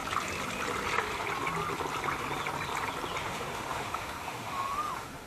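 Liquid bacteria culture poured through a funnel into a bottle: a steady trickling pour that stops about four and a half seconds in.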